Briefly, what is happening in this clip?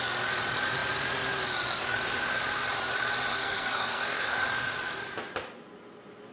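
Small angle grinder fitted with a wire wheel, running against the broken edge of an aluminium bracket. Its motor whine wavers in pitch as it is pressed into the metal.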